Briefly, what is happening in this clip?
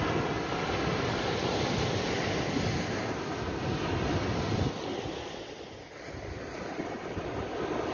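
Small Mediterranean waves breaking on a sandy beach and washing up the shore.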